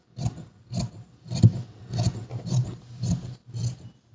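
Large tailoring scissors snipping through folded cloth in a steady run of cuts, about two a second, trimming an uneven edge straight.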